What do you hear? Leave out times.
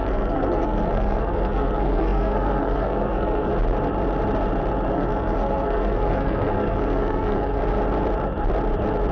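Vehicle engine and road noise at a steady cruising speed, heard from inside a moving vehicle: a constant low rumble with a steady engine note that does not change.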